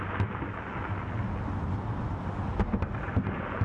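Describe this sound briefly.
Fireworks going off in quick succession: a rapid run of bangs and crackles.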